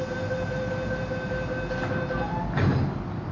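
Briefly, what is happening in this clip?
Door-closing warning of an MTR M-Train and its platform screen doors.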